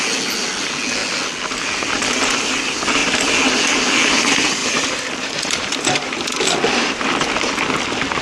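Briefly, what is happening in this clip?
Mountain bike rolling fast down a dirt singletrack: steady tyre and wind noise mixed with the bike's rattle.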